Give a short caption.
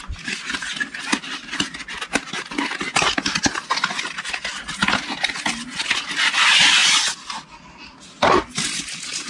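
Packaging being opened by hand.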